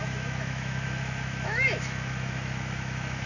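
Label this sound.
voices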